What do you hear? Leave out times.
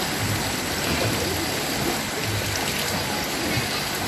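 Steady stream of spring water pouring from a pipe spout onto wet concrete.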